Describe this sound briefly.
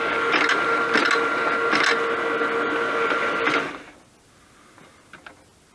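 AFM80ST automatic postage stamp applier running.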